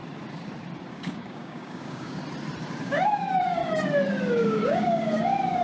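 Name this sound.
fire engine siren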